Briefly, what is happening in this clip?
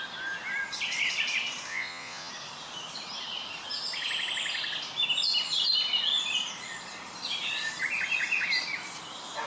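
Birds singing and calling.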